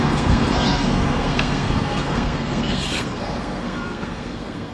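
Outdoor street ambience with a low steady hum and a few short bird chirps, about a second and two and a half seconds in. The whole sound fades out toward the end.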